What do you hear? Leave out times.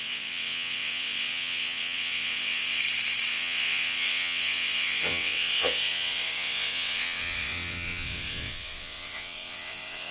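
Oiled New York strip steak sizzling on the hot plate of an electric George Foreman grill, a steady hiss.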